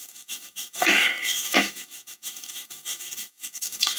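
Small wire brush scrubbing carbon off the valve heads of an old 5 hp four-stroke engine: quick scratchy strokes, with a few sharper clicks of the brush on the metal, the loudest about two seconds in.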